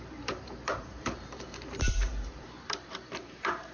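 Wheeler Fat Wrench torque screwdriver tightening a rifle's barrel set screw to about 40 inch-pounds: light clicks a few times a second, with two sharp, louder clicks about two seconds and three and a half seconds in.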